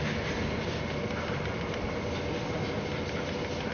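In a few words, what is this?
workshop noise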